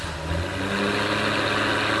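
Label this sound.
car exhaust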